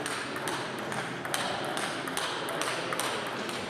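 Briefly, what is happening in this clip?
Table tennis rallies: a celluloid ball clicking back and forth between paddles and the table in quick, regular runs, with a couple of long rallies and short breaks between points.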